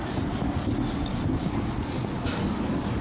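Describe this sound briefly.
Whiteboard duster rubbing across a whiteboard in repeated short strokes, wiping off marker writing.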